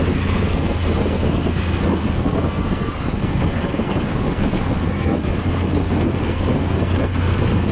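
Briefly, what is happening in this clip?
Motorcycle taxi cab's engine running steadily underway, a continuous low drone mixed with road and wind noise inside the open-sided cab.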